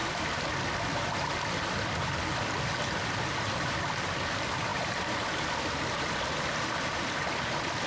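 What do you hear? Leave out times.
Steady rushing of running water, like a small stream, unchanging throughout.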